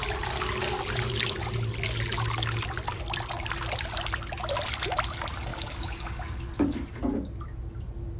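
Water poured from a jug over a child's head into a bathtub, splashing and trickling, until it stops about six seconds in. A few soft clicks follow, over a low steady hum.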